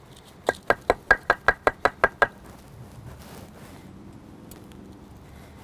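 Wooden block pounding plant material against a rock: ten quick, sharp knocks at about five a second, starting near the first second and stopping about two seconds later.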